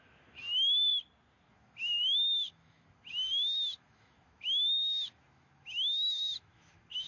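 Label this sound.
animal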